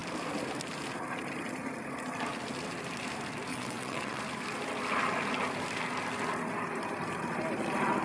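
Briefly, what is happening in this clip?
Steady outdoor background noise: a continuous low rumble and hiss with no distinct events.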